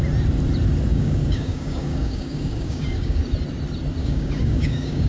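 Small birds giving short, high chirps every second or so over a steady low outdoor rumble.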